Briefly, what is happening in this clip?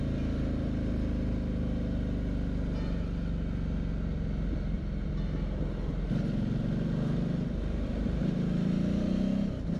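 Motorcycle engine running under way, heard from the bike itself. The revs climb and fall back several times with throttle and gear changes.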